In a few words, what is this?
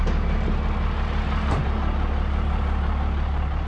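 engine idling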